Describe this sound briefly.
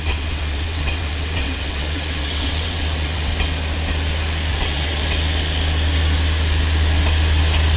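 Passenger coaches of a long train rolling past on the track.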